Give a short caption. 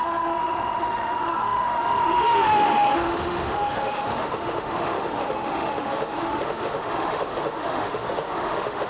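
A Garib Rath Express running through a station at speed.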